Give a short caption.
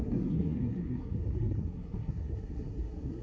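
Wind buffeting the microphone and road rumble from a camera riding on a moving bicycle, with a steady hum that slowly dips and rises in pitch.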